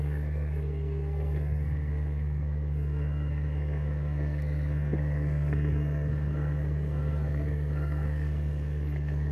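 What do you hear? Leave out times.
John Deere compact excavator's diesel engine running steadily under work.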